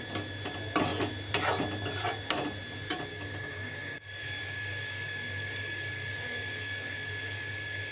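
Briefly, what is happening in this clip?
A metal spoon stirring and scraping chopped onions and green chillies frying in oil in a metal kadai, with rapid, uneven clicks of the spoon against the pan over a steady sizzle.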